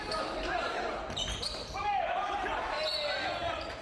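Basketball bouncing on a hardwood gym court amid players' voices calling out, all echoing in a large hall.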